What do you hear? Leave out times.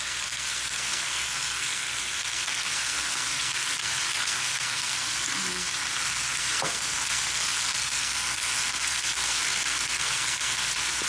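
Chicken and potato sticks sizzling steadily in a frying pan, with a few faint clicks and knocks from a utensil.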